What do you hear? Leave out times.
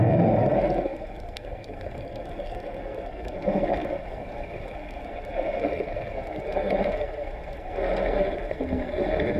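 Muffled underwater noise heard through a camera's waterproof housing.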